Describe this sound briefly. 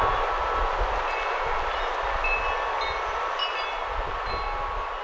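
Chimes ringing in irregular, scattered strikes at many different pitches over a steady rushing noise.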